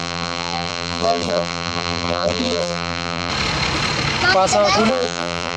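Short bursts of voices inside a crowded bus, over the steady sound of the bus's engine idling.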